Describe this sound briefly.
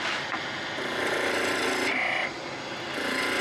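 A turning tool cutting a spinning wooden spindle blank on a wood lathe: a rough scraping cut.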